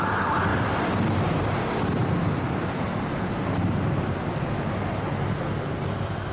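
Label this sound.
siren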